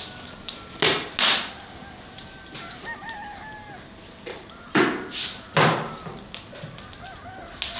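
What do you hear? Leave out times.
Irregular sharp knocks and thumps of bread dough being worked on a table with a rolling pin and hands, with hens clucking faintly in the background.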